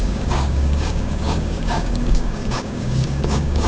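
Pen writing on paper: faint, irregular scratching strokes as a box and lines are drawn, over a low steady room hum.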